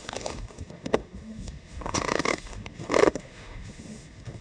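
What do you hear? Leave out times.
Irregular scraping and rustling handling noise on a phone microphone.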